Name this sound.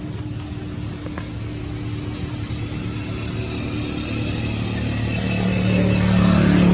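motor vehicle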